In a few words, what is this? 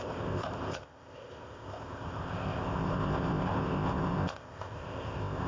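licence plate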